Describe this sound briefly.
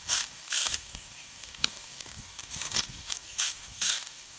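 Green coconut husk being pried and torn away on a metal husking spike: irregular crunching rips and cracks of the fibrous husk, about a dozen.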